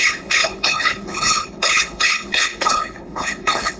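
A metal utensil clinking and scraping against a frying pan in quick repeated strokes, about three a second, as cooked pork chops are worked in and out of the pan.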